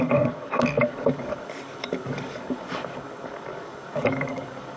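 Handling noise from the camera being set in place: a cluster of sharp knocks and rubs with brief ringing at the start, the loudest just under a second in, and another knock just past four seconds.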